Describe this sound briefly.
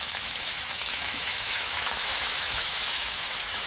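Food sizzling in a sac tava pan: a steady frying hiss with a few sharp pops.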